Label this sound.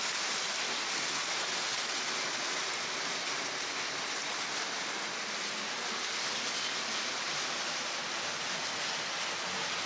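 water splashing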